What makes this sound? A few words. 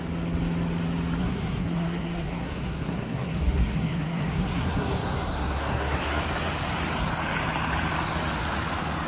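waterfall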